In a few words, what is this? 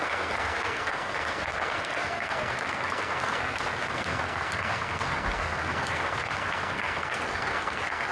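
audience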